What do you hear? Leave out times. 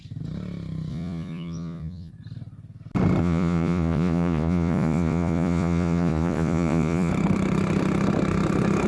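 Kick-started motorcycle engine running steadily.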